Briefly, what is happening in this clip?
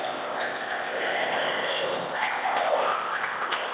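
Live basketball game in a gym hall: the ball bouncing on the hardwood floor in a run of short knocks, over a steady din of players' and spectators' voices.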